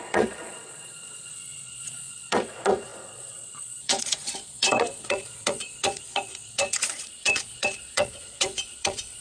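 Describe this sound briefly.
Repeated sharp blows of a bladed hand tool cutting into a log to dress its face flat.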